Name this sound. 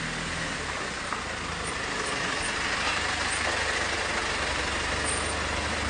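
truck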